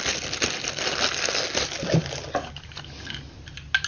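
Clear plastic bag crinkling as hands pull a small AC power adapter out of it, busy for about two and a half seconds and then quieter. A sharp click just before the end.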